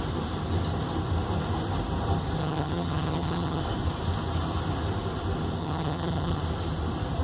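Heavy diesel engines of a wheel loader and a tipper truck running together, a steady low rumble with no clear impacts.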